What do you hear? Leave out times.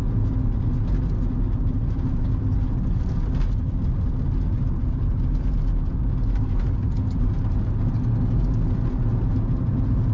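Inside the cabin of a 1997 Honda Civic while driving: its 1.4-litre four-cylinder petrol engine and the tyres on the road.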